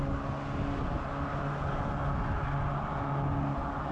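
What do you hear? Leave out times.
Cordless battery-powered electric lawn mower running, pushed across a grass lawn as it cuts: a steady motor-and-blade hum with a held low tone.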